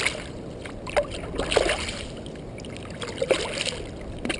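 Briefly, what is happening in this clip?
Kayak paddle strokes.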